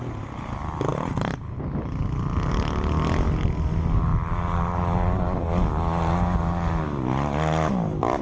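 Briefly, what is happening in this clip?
Yamaha YFZ450R quad's single-cylinder four-stroke engine, bored out to 478 cc with a ported head and DASA exhaust, heard from on board as it is ridden hard: it revs up and drops back over and over as the throttle is opened and shut and the gears are changed.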